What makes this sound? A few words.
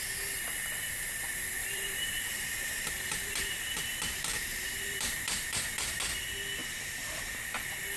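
bamboo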